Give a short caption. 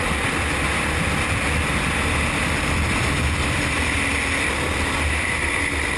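Four-stroke kart engine running under way on track.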